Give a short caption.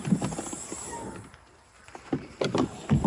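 Footsteps and handling noises around a car.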